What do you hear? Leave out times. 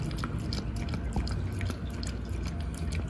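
A small dog (Pomeranian) chewing and smacking soft, wet food from a ceramic bowl: many quick small clicks.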